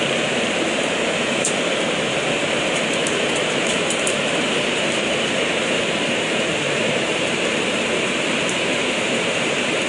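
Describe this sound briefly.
Heavy downpour falling steadily, a dense even hiss, with a few faint ticks.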